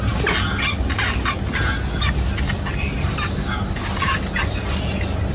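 Rat squeaking: many short, irregular high-pitched squeaks and chirps, over a steady low hum.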